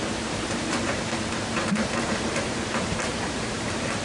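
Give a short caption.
Cat eating dry kibble with its head inside a plastic food bin: faint, irregular crunches and clicks of kibble.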